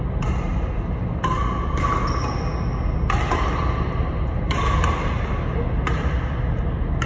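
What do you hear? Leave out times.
Badminton rally.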